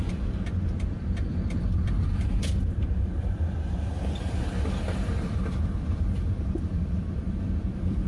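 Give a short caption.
Steady low road and engine rumble heard from inside the cabin of a 1999 Ford Taurus driving along.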